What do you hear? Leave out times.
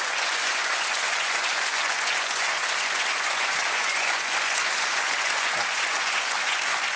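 Audience applauding: dense, even clapping that holds steady throughout.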